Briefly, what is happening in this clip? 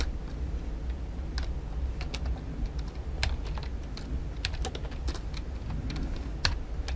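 Computer keyboard typing: irregular, scattered keystroke clicks, a few of them sharper than the rest, over a steady low hum.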